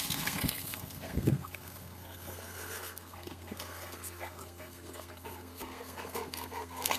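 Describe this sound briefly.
Large dogs splashing and drinking in a tub of water.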